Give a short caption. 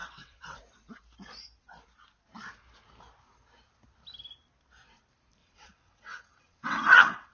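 Dogs barking at play.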